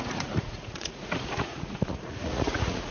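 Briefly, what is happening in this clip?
Leaves and branches rustling and twigs crackling and snapping as a person pushes through dense brush and drags a long cut branch, in repeated spells of louder rustling.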